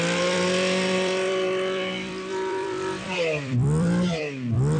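Mitsubishi TB 27cc two-stroke brush cutter engine, freshly started, revving. The throttle opens right at the start and is held high and steady for about three seconds, then is let off and reopened three times, the pitch dropping and climbing each time.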